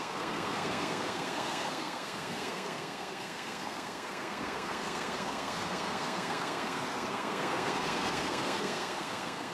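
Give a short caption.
Sea washing against the rocks of a cove.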